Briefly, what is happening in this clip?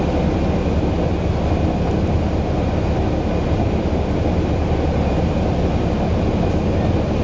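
A Cummins ISL straight-six diesel engine with its ZF Ecolife automatic transmission runs loudly and steadily under way, heard from the rear of the bus cabin near the engine.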